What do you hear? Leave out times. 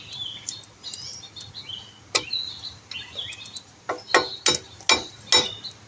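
Scattered sharp metallic clicks and taps from brake pads being fitted into a disc brake caliper bracket.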